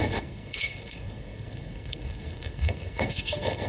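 Knife sawing through a cooked sausage and scraping on a wooden cutting board: short scrapes, with two sharp strokes about a second in and a quick cluster of scrapes near the end.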